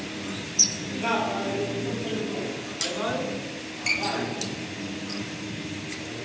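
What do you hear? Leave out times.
Badminton rally.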